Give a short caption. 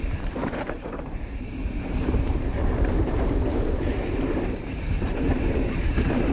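Mountain bike descending a downhill trail at speed: a continuous rumble and rattle of the tyres over dirt and the bike's frame and chain clattering, with heavy wind noise on the microphone.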